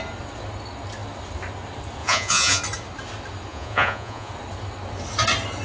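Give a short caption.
Steel ladle clinking against a stainless-steel kadhai of milk as it is scooped and stirred: scattered sharp metallic clinks.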